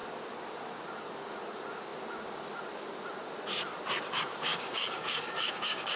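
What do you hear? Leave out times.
A steady, high-pitched insect chorus.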